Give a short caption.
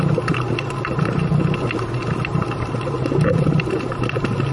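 Underwater ambience from the camera's microphone: irregular sharp clicks and crackle over a steady low hum.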